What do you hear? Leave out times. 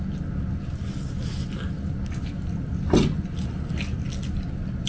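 Close-miked chewing and wet mouth sounds of someone eating, with scattered soft clicks over a steady low hum.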